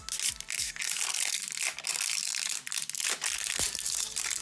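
Wrapping being peeled and torn off a cardboard party-popper toy tube by hand, crinkling and crackling continuously, with one sharper snap about three and a half seconds in.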